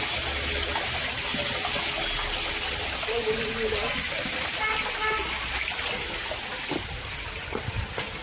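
Water trickling down a rock face, with a hand in the flow.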